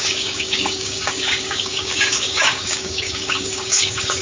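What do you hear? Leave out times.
A whole fish frying in hot oil in a wok.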